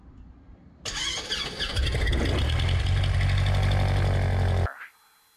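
A small Cessna trainer's piston engine starting: the starter cranks briefly from just over half a second in, then the engine catches about one and a half seconds in and runs loud and steady with the propeller turning, heard from outside the aircraft. The sound cuts off suddenly about four and a half seconds in.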